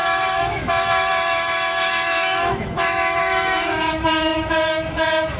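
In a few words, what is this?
air horn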